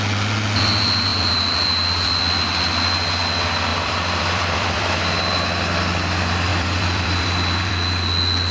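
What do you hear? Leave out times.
Tractor diesel engines working steadily under load as they pull reversible ploughs through the soil. They grow louder as the tractors come closer, and a thin high whine sits over the engine drone.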